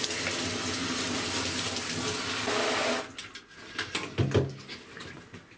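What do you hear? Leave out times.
Water running from a shower head over black plastic cassette-deck panels being rinsed by hand, with knocks of plastic handling.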